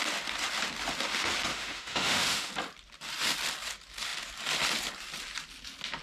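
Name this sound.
tissue paper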